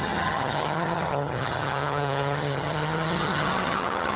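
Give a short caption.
Volkswagen Tiguan R's 2.0-litre turbocharged four-cylinder petrol engine accelerating.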